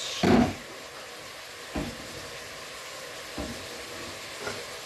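Kitchen clatter of cookware being handled: one loud knock of something set down hard about half a second in, then three lighter knocks, over a faint steady hiss.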